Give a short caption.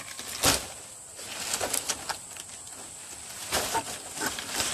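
Dry leaf thatch rustling and crackling as hands grip, bend and tuck it over a bamboo roof beam, in irregular crunches.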